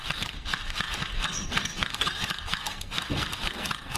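Running footsteps on grass and the jostle of a handheld camera, with irregular knocks over a steady low rumble of wind on the microphone.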